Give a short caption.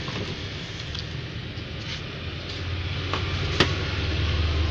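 Small plastic clicks and taps from handling a mobile phone with its back cover off and pressing its battery into place.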